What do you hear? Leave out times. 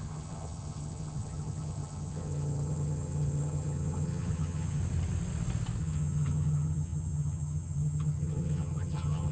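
Pickup truck driving on a dirt road.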